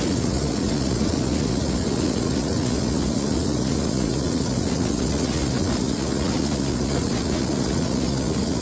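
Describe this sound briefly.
Steady low rumble of a helicopter's engine and rotors, heard from on board.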